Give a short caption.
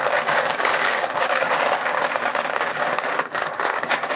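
A hand stirring a pile of poker-style chips in a plastic bucket.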